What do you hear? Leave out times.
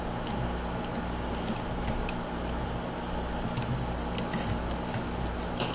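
Hands handling a bundle of printer wires and twisting twist ties around it: scattered small clicks and rustles of wire and plastic.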